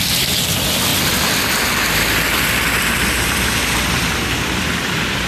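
Car tyres hissing through slush on a wet road as cars drive past, the hiss easing toward the end.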